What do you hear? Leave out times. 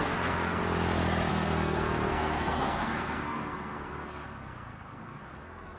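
A car passing by on the road.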